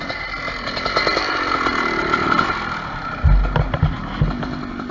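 Dirt bike engine running, with a cluster of dull low thumps a little past halfway through.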